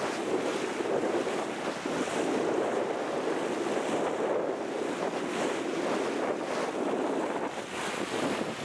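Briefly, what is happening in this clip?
Bow wave rushing and splashing along a sailing yacht's hull under way, with wind buffeting the microphone. The water noise is steady, with repeated brief surges of spray.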